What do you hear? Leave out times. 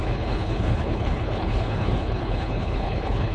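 V/Line N class diesel-electric locomotive's engine idling with a steady, loud low drone and hum, its pitch unchanging throughout.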